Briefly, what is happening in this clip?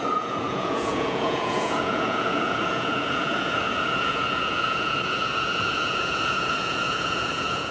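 New York City subway train running on the rails.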